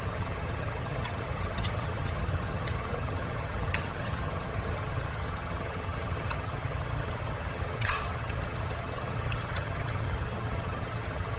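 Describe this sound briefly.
A steady low hum of background machinery, with a few faint clicks of hard plastic parts being handled.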